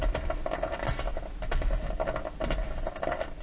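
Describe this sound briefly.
Small pieces of polymer clay being stirred and tossed by fingertips on a glass work mat, giving many faint, irregular clicks and taps as the alcohol ink is mixed through them. A steady low hum runs underneath.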